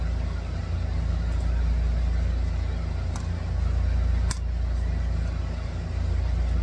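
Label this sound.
rumble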